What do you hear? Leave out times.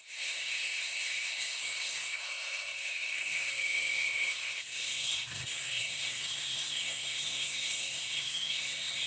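Electric angle grinder with an abrasive disc grinding the steel edge of a rusty motorcycle fuel tank.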